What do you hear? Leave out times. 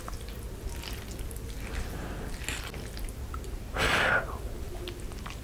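Close-miked chewing of saucy black bean noodles: wet mouth clicks and smacking throughout, with a few louder slurps as forkfuls of noodles are drawn into the mouth.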